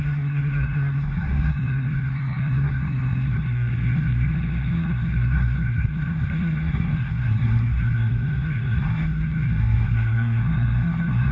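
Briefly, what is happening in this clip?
Motorcycle engine running hard at track speed, with wind rushing past.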